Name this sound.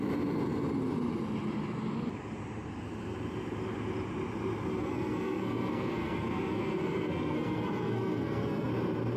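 truck engine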